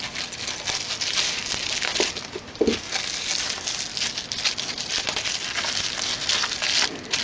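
Plastic bubble wrap crinkling and tearing as it is cut and peeled off small pen-kit parts by hand, with many sharp crackles. It dies down near the end.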